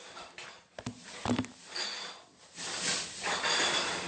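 Handling noise close to the microphone: two sharp knocks about half a second apart, the second louder, then soft rustling.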